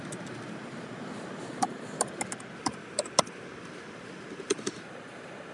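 Computer keyboard typing: a slow, uneven run of faint key clicks as a word is typed.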